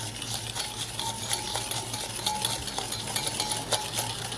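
Wire whisk beating egg yolks and sugar in a bowl: metal wires scraping and clicking quickly and unevenly against the bowl's sides.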